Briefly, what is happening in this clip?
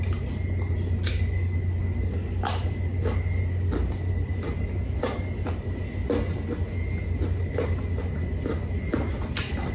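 Close-miked chewing of crisp, unripe Indian mango slices dressed with shrimp paste: irregular crunchy clicks as the firm fruit is bitten and chewed, over a steady low hum and a faint steady high whine.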